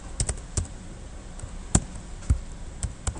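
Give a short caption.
Typing on a computer keyboard.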